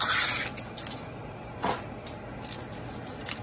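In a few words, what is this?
boiling water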